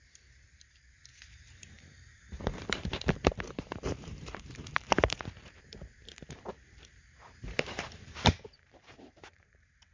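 Handling noise from a phone being carried and set in place on a magnetic mount on a bench vise: rubbing, rustling and knocks against the microphone, densest about two and a half seconds in, and a single sharp click near the end.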